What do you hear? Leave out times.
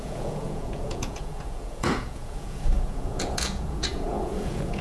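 Plastic building-brick tiles being pressed onto the studs of a baseplate: a few scattered sharp clicks.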